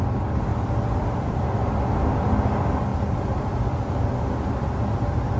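A steady low rumble, like heavy machinery or a vehicle engine heard at a distance, with a faint steady hum in it.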